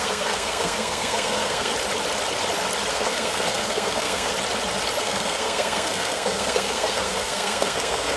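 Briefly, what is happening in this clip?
River water flowing fast over rocks in a shallow riffle, a steady, even rushing with no pauses.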